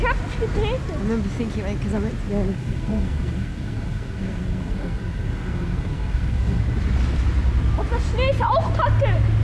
Berlin: Vermessungspunkt Friedel- / Pflügerstraße - Klangvermessung Kreuzkölln ::: 09.12.2010 ::: 16:05